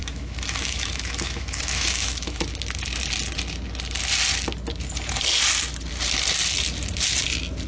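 Plastic spice packet crinkling as whole black peppercorns are scooped out with a measuring spoon and tipped into a plastic blender cup, in several short bursts that come mostly in the second half.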